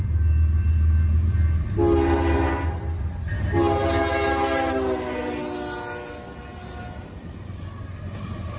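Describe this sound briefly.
BNSF diesel freight locomotive's horn sounding the grade-crossing signal as the train approaches: two long blasts, a short one and a final long one that drops in pitch as the locomotive passes.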